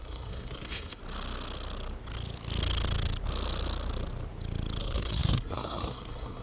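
Tabby-and-white domestic cat purring steadily, the purr pulsing with each breath roughly once a second.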